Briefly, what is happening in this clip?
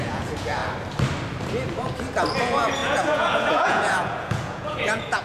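Basketball bouncing on a hardwood court during play, with repeated sharp thuds and players' voices calling out in a large echoing sports hall.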